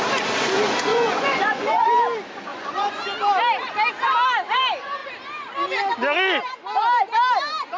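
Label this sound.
children's voices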